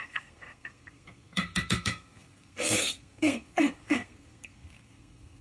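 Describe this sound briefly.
A person's breathy exhales, several short low vocal sounds that fall in pitch, and a quick run of clicks from a pen and notebook being set down and moved on a desk.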